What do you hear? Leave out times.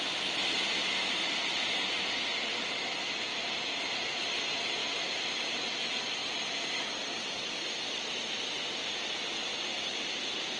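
The large circular diamond saw blade of a Furuite FRT-2000 bridge-type block cutting machine cutting through a stone block. It makes a steady, loud, high grinding hiss that holds evenly throughout.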